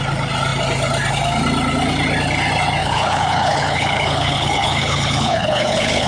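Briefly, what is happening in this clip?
John Deere 5310 tractor's three-cylinder diesel engine running under load as its front dozer blade pushes soil and gravel.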